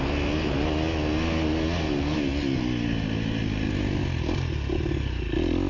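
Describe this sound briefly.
GasGas motocross bike's engine, heard on board, revving up and dropping back over and over as the rider opens and closes the throttle and shifts around the track.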